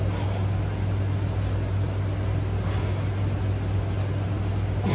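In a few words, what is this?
breathing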